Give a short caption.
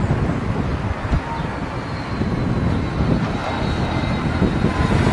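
Tram approaching on its rails, its running rumble growing steadily louder.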